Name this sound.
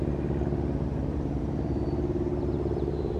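engine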